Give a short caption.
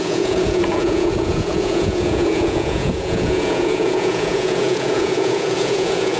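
N scale model trains running on the layout.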